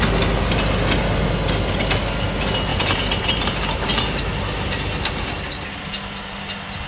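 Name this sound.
tractor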